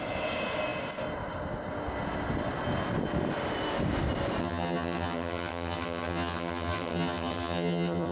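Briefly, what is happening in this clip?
Citilink Airbus A320-family jet on final approach passing low: a steady engine whine that slowly falls in pitch over a deep rumble, growing gradually louder.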